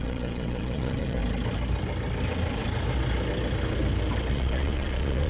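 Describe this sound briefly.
A vehicle's engine idling steadily, with a low, even hum.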